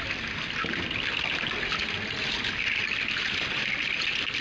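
Many Aztec dancers' seed-shell rattles (ayoyotes) shaking together as a line of dancers steps along. The result is a dense, even rattle like pouring rain.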